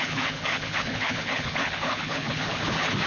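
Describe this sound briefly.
High-pressure hot-water jet hissing steadily as it sprays a vehicle's sheet-metal side panel, over a low steady hum.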